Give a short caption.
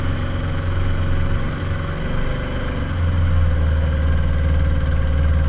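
Outboard motor of a small inflatable speedboat running steadily under way.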